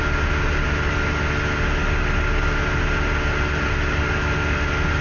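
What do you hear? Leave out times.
Steady background hum and hiss carrying several constant tones, unchanging throughout.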